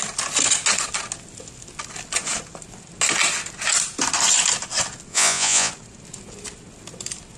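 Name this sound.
fork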